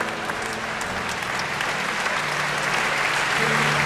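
Large concert-hall audience applauding, the clapping swelling louder toward the end.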